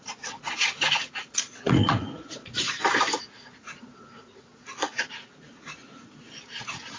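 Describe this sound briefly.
Cardstock and patterned paper being handled: soft rustling, scraping and sliding of paper on a craft mat.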